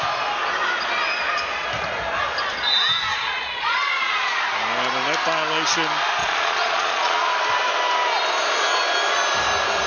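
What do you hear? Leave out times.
A volleyball bounced repeatedly on a hardwood court before the serve, with short high sneaker squeaks.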